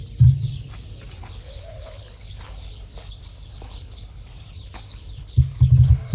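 Emu giving deep, pulsing booming calls: one short boom about half a second in, then a quick run of low pulses starting in the last second and a half.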